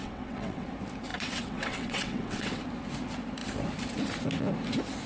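A sheet of origami paper being folded and creased by hand: a few short, crisp rustles and taps, with a louder handling sound about four and a half seconds in, over a faint steady hum.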